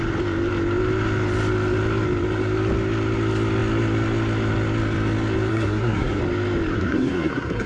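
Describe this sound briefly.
2001 Kawasaki KX250 two-stroke dirt bike engine running under riding load, its pitch rising and falling as the throttle is worked.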